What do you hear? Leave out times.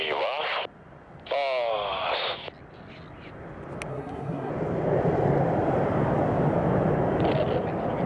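Blue Angels F/A-18 Hornet jet engines running as the jets taxi.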